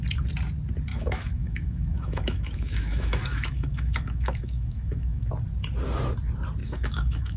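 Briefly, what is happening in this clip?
Close-up chewing and biting of a meal of macaroni and cheese and breaded fried chicken: many small wet mouth clicks and crunches. A steady low hum sits underneath.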